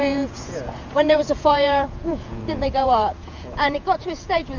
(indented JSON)
{
  "title": "Walk Three: Houses with metal frames",
  "date": "2010-10-04 16:44:00",
  "latitude": "50.39",
  "longitude": "-4.10",
  "altitude": "72",
  "timezone": "Europe/London"
}